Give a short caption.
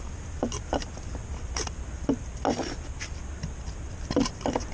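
Scattered sharp knocks and clicks from a plastic felling wedge and hands on the bark, as the wedge is set into the back cut of a tree being felled.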